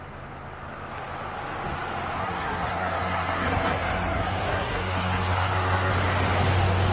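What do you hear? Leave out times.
Vehicles passing on a road, over a steady low hum. It opens with a loud rush of noise that cuts off suddenly.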